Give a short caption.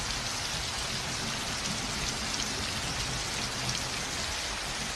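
Heavy rain pouring steadily onto tin roofs.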